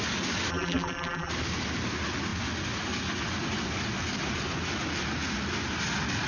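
Freight train tank cars rolling past on the rails: a steady, loud rumble of steel wheels on track.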